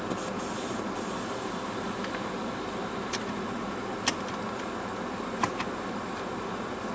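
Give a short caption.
Steady hum inside a Mercedes-Benz S450's cabin.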